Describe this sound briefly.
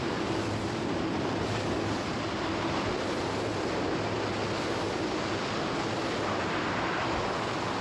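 Powerboat underway at speed: the engine drones steadily under wind buffeting the microphone and the rush of the wake.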